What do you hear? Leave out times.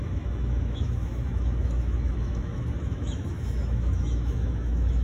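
Wind buffeting the microphone with a steady low rumble, with a few faint, short, high chirps above it.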